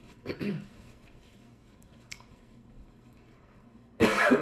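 Close-miked eating sounds: soft mouth sounds and small clicks, then a bite into a soft piece of food. A loud, sudden mouth noise comes just before the end.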